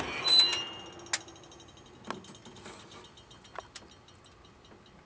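Oven door being opened: a short scraping squeak with a ringing metallic tone in the first second, followed by a few light, sharp clicks and clinks.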